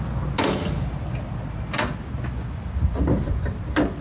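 Side door of a Land Rover Defender being handled: a sharp clack about half a second in, then three lighter knocks and clicks spread over the next few seconds.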